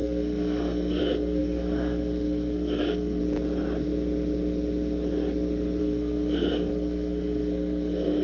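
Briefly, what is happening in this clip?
Steady electrical hum from a nest-box camera's audio line.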